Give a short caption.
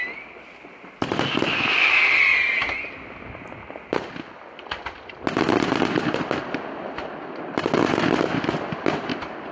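Daytime fireworks.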